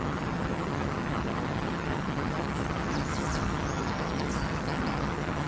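A steady rushing background noise, like distant road traffic, with a quick run of short, thin, high bird chirps a little past halfway.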